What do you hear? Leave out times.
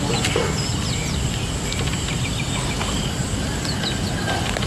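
Chicks peeping in short, high, falling chirps scattered throughout, over a steady high insect drone.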